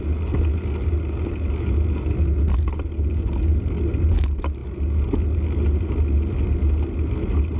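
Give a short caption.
Wind buffeting and road rumble on the microphone of a camera carried on a moving bicycle, a steady low rumble with a few brief knocks from bumps.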